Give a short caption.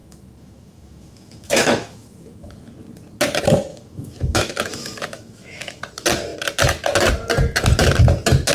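Wire whisk stirring kinetic sand in a plastic measuring jug: quick ticking and scraping of the wires against the jug and through the sand. After one short scrape, the strokes come in an irregular run that gets faster and denser.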